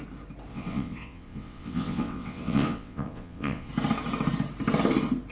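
Pasta machine running a sheet of ramen dough through its rollers, rattling and clicking in uneven bursts; it stops about a second before the end.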